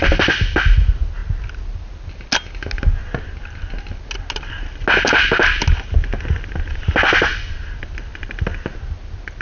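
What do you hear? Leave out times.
Paintball markers firing: irregular sharp pops from around the field.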